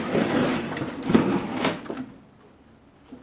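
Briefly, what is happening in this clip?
Handling noise on a hi-fi unit's metal cabinet.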